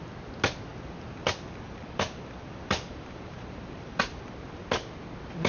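Machete chopping into the mud of a crab burrow: seven short, sharp strikes, about one every three-quarters of a second, with a longer pause near the middle.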